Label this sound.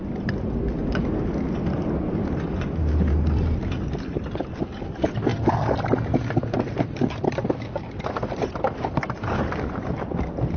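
horse hooves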